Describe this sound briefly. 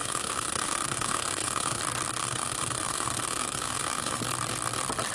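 Caster-wheel prize wheel spinning freely on its axle on a metal bracket, giving a steady whirring hiss with no clicks.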